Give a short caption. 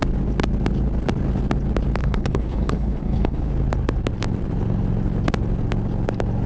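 Motorcycle engine pulling through the gears while riding in traffic.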